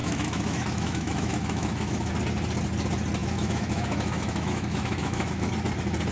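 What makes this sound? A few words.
car engine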